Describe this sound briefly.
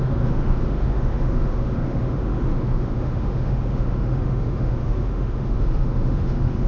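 A car driving on a road.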